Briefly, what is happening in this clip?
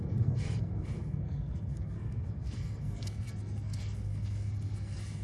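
A low steady rumble under short scattered rustles and snuffles as a dachshund puppy rolls and wriggles on its back in grass.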